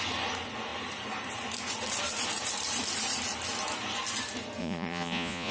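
A small plastic packet crinkling as it is handled, busiest in the middle, with one sharp click near the end, over a steady hiss.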